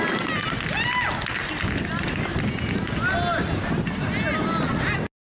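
Voices shouting and calling out across a youth football pitch during play, many short calls overlapping, with wind rumbling on the microphone and a few sharp knocks. The sound cuts out abruptly for a moment near the end.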